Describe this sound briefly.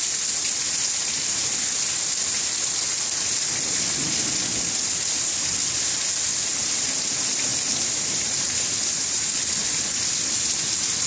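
Thunderstorm.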